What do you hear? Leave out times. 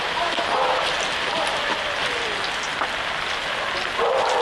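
Steady rain falling: a light, even hiss with a few faint ticks of drops.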